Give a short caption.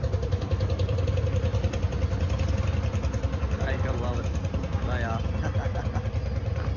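A steady low engine rumble, like a car idling close by, with people talking now and then in the background.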